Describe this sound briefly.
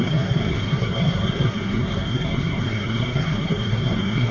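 Espar D5 hydronic diesel heater running steadily: a constant rushing burner noise with a low hum under it and a thin high whine of its blower on top.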